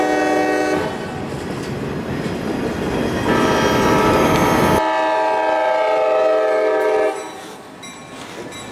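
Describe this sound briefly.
Diesel locomotive's multi-chime air horn blowing repeated blasts, some long and some short, over the rumble and wheel clatter of a moving freight train.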